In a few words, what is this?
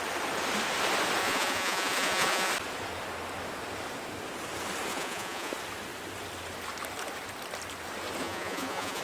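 sea waves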